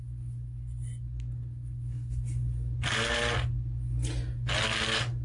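Hadineeon automatic foaming soap dispenser's pump motor running twice in short bursts of about half a second, about three seconds in and again near the end, pushing foam out of the nozzle into a hand.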